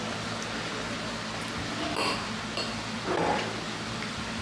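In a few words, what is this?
cutlery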